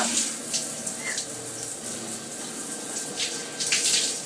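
A shower running: a steady hiss of water spraying down in a tiled shower stall, with a few brief splashes, the strongest about four seconds in.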